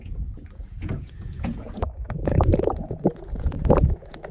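Water sloshing, gurgling and splashing around a camera held at and below the surface, heard muffled and rumbling while it is underwater, with irregular splashes and knocks beside a hooked flathead.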